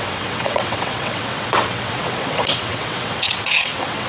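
Scattered clicks and snaps of plastic and metal parts as an electric motorcycle battery pack is pulled apart by hand, with a short scraping rasp near the end.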